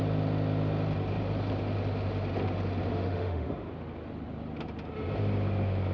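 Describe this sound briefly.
BMW F800GT's 798 cc parallel-twin engine running steadily under way.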